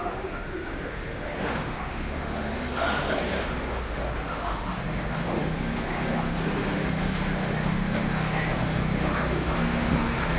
Jingmei St., Wenshan Dist. - Traditional markets